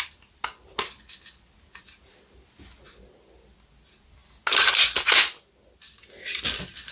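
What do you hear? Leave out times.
Plastic clicks and rattles of a clear-plastic pump-action airsoft Mossberg 500 shotgun being handled and reloaded.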